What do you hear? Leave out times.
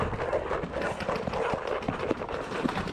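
Many paintball markers firing across the field at once, a dense, continuous crackle of rapid shots.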